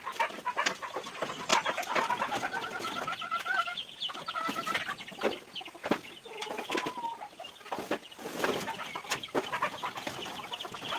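Chickens clucking and calling in a coop, with scattered sharp knocks throughout.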